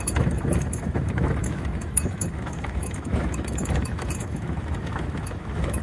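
Inside a vehicle's cab on a rough gravel track: a low engine and road rumble with a constant irregular rattle and knocking as the tyres and body go over stones.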